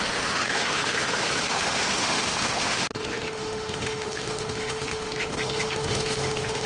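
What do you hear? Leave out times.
Chicken pieces deep-frying in hot oil in a stainless steel pan: a dense sizzle full of small crackles and pops, with a faint steady hum underneath.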